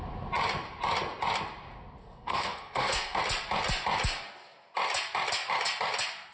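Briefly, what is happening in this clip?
APS X1 gas blowback airsoft rifle firing, each shot a sharp crack with the blowback cycling. Three single shots come first.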